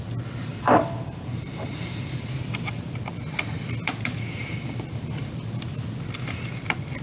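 Scattered light clicks and taps of small hand tools being picked up and handled on a workbench, the loudest about a second in, the rest fainter and spread out.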